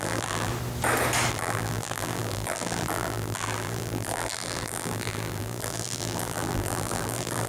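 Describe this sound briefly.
Table tennis ball clicking off rubber paddles and the table in a quick doubles rally: many sharp, irregularly spaced knocks.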